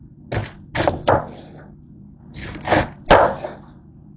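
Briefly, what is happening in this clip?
Kitchen knife chopping through cabbage onto a cutting board.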